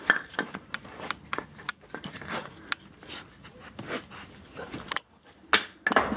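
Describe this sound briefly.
Irregular clicks, knocks and scrapes as a German wirehaired pointer puppy paws and tugs at a fur-wrapped wooden training dummy on concrete, its claws and the dummy striking the floor.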